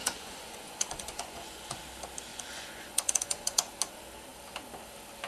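Plastic programme selector dial of a Hotpoint washer-dryer clicking through its positions as it is turned by hand. The clicks come in short quick runs, with a few single clicks near the end.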